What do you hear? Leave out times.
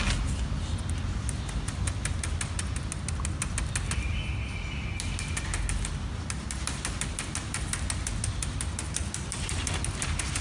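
Round foam sponge dauber patting paint through a plastic wall stencil.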